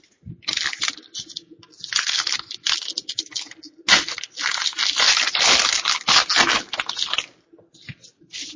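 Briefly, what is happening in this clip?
Football trading-card packs being torn open by hand and their wrappers crinkled, in two bouts of ripping and rustling, each starting with a sharp crack.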